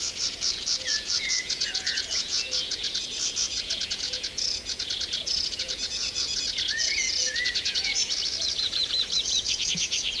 Early in the morning with lots of mosquitos around.